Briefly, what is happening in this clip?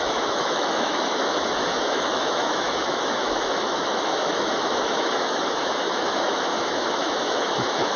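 Shallow, fast river running over rocks in riffles: a steady rush of water.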